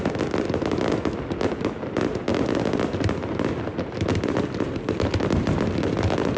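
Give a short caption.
Fireworks display.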